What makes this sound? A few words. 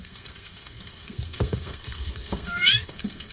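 cat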